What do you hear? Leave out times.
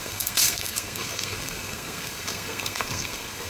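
Dry sticks snapping sharply as they are broken by hand for firewood, a dozen or so cracks at irregular intervals, over the steady hiss of a shallow stream.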